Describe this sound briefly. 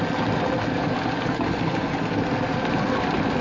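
Handheld garment steamer running, a steady buzzing hum as it steams a hanging garment.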